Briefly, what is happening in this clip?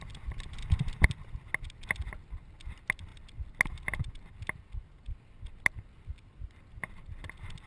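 Mountain bike clattering down a rough dirt trail: many irregular sharp clicks and knocks from the bike rattling over bumps, over a low rumble of tyres on dirt.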